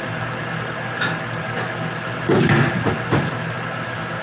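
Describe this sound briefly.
Kitchen clatter of pots and utensils being handled: scattered knocks and clanks.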